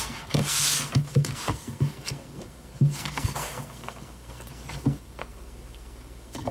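Hands handling things on a desk: a tablet in a folio case picked up and set down and a tumbler lifted off its coaster, with light knocks and short sliding rustles, the sharpest knock a little under three seconds in.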